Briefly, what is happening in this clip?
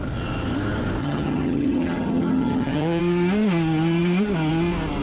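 Dirt bike engine revving hard as the rider works the throttle over rough ground. Its pitch climbs and falls again and again.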